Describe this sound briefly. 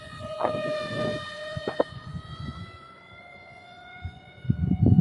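Brushless electric motor (XING E Pro 2207) and 3-blade 5x4.5 propeller of an RC model plane whining in flight.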